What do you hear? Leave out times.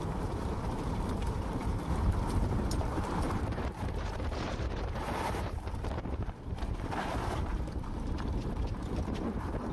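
Four-wheel dog cart rolling over a gravel road: a steady low rumble with scattered knocks, and wind buffeting the microphone.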